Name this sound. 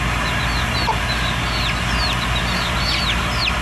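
bird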